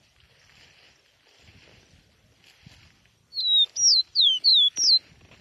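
A caboclinho, a Sporophila seedeater, singing one short phrase of five loud, clear whistled notes, each sliding downward in pitch, about three and a half seconds in.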